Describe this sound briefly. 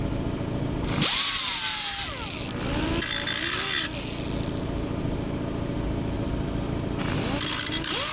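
Small handheld rotary grinder sharpening the dull edge of a steel lawn mower blade.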